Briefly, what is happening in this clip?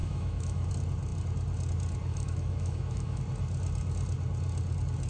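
GE diesel-electric freight locomotive engines running with a steady, deep drone as the train rolls along.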